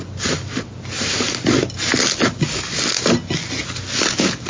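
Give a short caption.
Slime being pressed and squeezed by hands: dense quick crackling pops and sticky tearing sounds.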